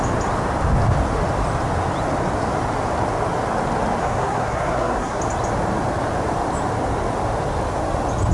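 Distant Boeing Chinook tandem-rotor helicopter in flight, heard as a faint steady rumble. Wind buffets the microphone about half a second in and again near the end, and small birds chirp briefly three times.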